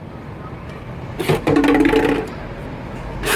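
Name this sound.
kestrel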